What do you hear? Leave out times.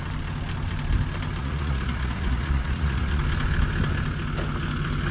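Toyota Land Cruiser V8 engine idling steadily, growing slowly louder as it comes closer, with a quick, even ticking above the low drone.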